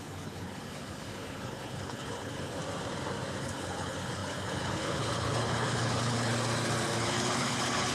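Toyota Land Cruiser 200-series engine running at low revs as the SUV crawls down a steep dirt slope, a steady hum that grows louder as it approaches and passes close by.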